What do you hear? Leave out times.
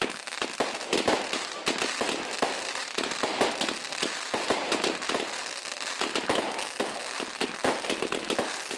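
Fireworks going off in rapid succession.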